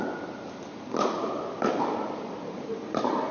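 Pickleball paddles striking a hard plastic ball in a rally: about four sharp hits, each ringing out in a big, echoing hall.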